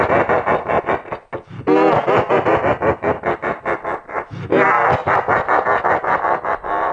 Sound effects > Human sounds and actions
Evil Laugh
My laughter with a bit of editing to make it sound more menacing.
evil, laugh, laughing, laughter, villain